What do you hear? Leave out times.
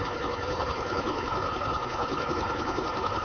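Singer Fitline 6700 computerized sewing machine running steadily at speed.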